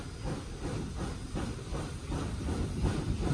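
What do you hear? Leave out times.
Nickel Plate Road 765, a 2-8-4 Berkshire steam locomotive, heard from inside its cab as it gets under way.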